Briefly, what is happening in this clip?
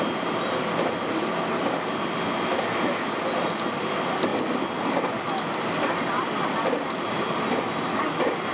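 Running noise of a JR West 223 series electric train heard from inside the driver's cab: a steady rumble of wheels on the rails.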